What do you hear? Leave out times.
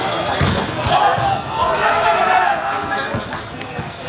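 Volleyball play in a big hall: players shouting calls over a babble of voices from the surrounding courts, with repeated sharp slaps and thuds of volleyballs being hit and bouncing on the court.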